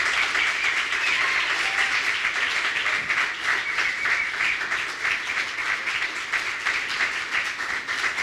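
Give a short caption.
Live audience applauding, a dense steady clatter of many hands clapping that breaks out at once and keeps going.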